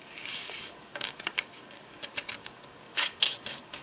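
A sheet of green origami paper being folded and creased by hand. A soft sliding rustle comes about half a second in, then three runs of short, sharp scrapes as fingers press the fold flat.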